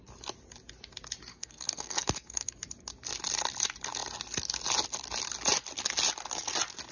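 Foil wrapper of a Topps baseball card pack crinkling and tearing as it is pulled open by hand. The crackling gets loud about two seconds in and runs on in quick, irregular crackles.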